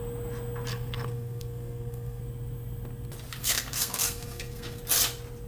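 A sheet of paper rustling and tearing in a few short bursts about three and a half seconds in and once more about five seconds in, over a steady low hum.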